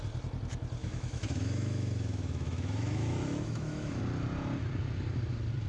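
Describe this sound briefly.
Honda CB500F parallel-twin engine idling.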